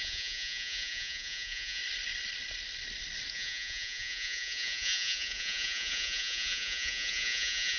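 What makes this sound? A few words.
skis on snow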